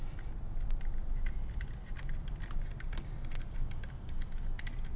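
Small irregular clicks and scrapes of a precision screwdriver working in a tiny set screw deep in a hole in a Canon Dial 35 camera body, over a low handling rumble.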